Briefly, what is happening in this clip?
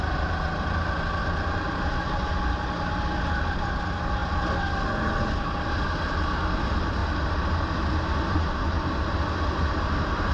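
Rental go-kart engine running at speed under an onboard camera, a steady low rumble underneath; its pitch rises and falls a little as the kart goes through corners and onto the straight.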